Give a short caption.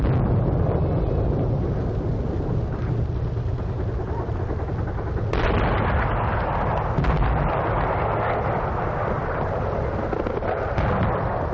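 Archival 1944 battlefield recording of machine-gun fire and artillery and mortar fire over a steady low rumble.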